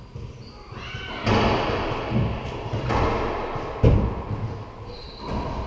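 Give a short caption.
Racquetball rally in an enclosed court.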